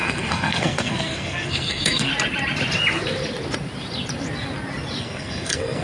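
A few sharp metallic clicks from pliers and small steel parts being handled during a harvester hydrostatic transmission (HST) teardown, the loudest about two seconds in, with birds chirping in the background.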